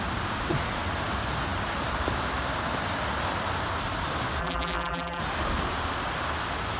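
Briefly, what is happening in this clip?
Steady rain falling, an even hiss.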